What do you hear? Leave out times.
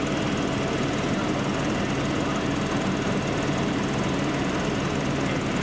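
Aircraft engine and spinning blades droning steadily, heard from inside the cabin, with a low hum and a faint higher tone over it.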